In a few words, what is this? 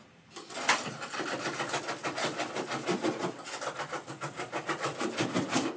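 scraper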